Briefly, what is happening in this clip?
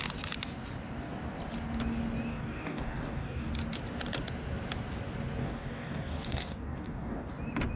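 Handling noise from a Winegard rooftop TV antenna's plastic base and mounting plate as it is fitted by hand: scattered clicks and knocks of plastic with short rustles.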